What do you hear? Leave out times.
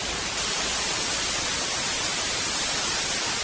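Loud, steady static hiss, even across all pitches and unchanging throughout, with nothing else standing out from it.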